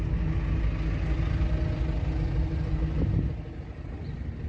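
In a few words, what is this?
car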